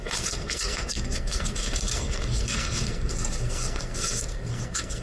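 Paper rustling and crackling as a folded paper airplane is handled and a torn paper tab is slipped into its folds: many short, faint crackles.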